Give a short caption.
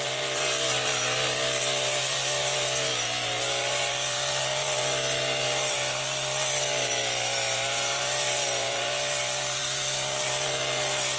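Backpack four-stroke brush cutter running at high revs with a round wood-cutting saw blade fitted, cutting through thick grass.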